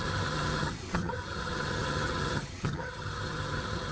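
Brushless servo motor driven by a GaN inverter set to a 1 µs dead time, giving off an audible whine. The whine rises quickly in pitch, holds steady for more than a second, then breaks off with a short knock, repeating about every one and a half seconds. The whine is the audible noise from the long 1 µs dead time in the drive's switching.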